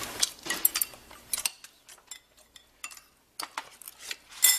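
Spoons clinking and tapping against bowls at a meal table: scattered short, sharp clinks, the loudest near the end, over a low hum that cuts off about one and a half seconds in.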